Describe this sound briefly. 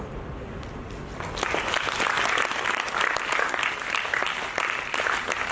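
Audience applauding.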